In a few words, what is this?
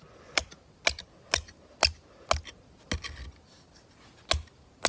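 hatchet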